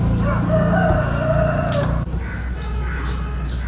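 A rooster crowing once, one long call that stops abruptly a little over two seconds in, followed by faint scattered clicks.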